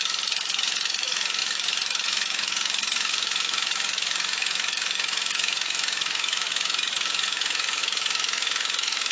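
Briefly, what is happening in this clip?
Garden pulling tractor's engine running hard under load as it drags the weight sled down the track, a loud, steady engine sound with no let-up.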